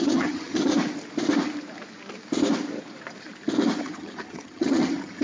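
Marching drum beaten in single loud strokes keeping a slow march, roughly one a second with a few quicker doubles, each stroke ringing on briefly.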